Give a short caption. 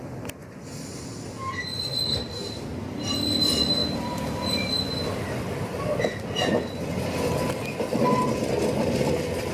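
Vintage electric tram passing close by: steel wheels rumbling and clattering on the rails, with high thin wheel squeals early on as it comes round the curve.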